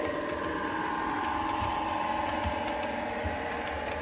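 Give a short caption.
OO gauge model diesel locomotive running past with its engine sound playing: a steady engine note with humming tones over the rolling of the wheels.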